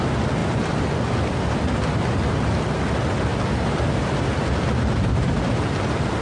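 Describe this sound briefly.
Heavy rain falling steadily on window glass.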